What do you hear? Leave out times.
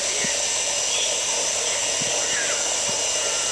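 Wild outdoor ambience: scattered short bird chirps over a steady hiss.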